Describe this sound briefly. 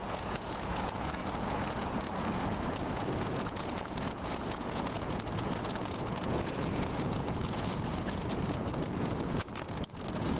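Steady rushing noise of wind buffeting the microphone of a bicycle-mounted camera while riding, mixed with tyre hiss on wet pavement. It dips briefly a few times.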